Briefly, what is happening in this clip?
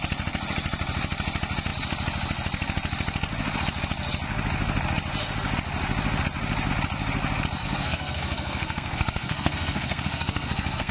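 Single-cylinder stationary diesel engine running steadily, belt-driving a homemade circular sawbench as its blade rips waru wood into rafters.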